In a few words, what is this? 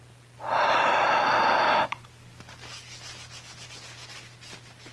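air hiss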